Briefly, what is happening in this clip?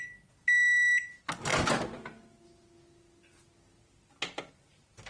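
Microwave oven finishing its cycle: the running hum winds down and drops in pitch.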